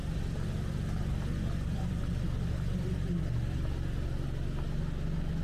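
Steady low rumble of city street traffic, with a vehicle engine running close by.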